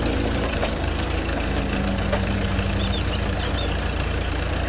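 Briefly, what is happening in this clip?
Small motor running steadily as a miniature toy tractor drives a belt-driven water pump, with water gushing from the pump's two outlet pipes.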